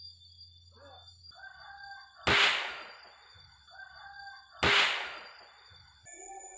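Two loud bangs about two and a half seconds apart, each ringing away briefly: a homemade match-head firecracker made of an iron ring and 8 mm rebar going off as it is struck on a rock. A rooster crows faintly in the background.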